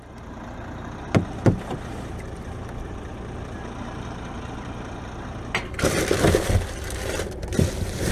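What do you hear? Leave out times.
Rubbish being rummaged through by hand: plastic bags and wrappers rustling and crackling, with scattered knocks and scrapes.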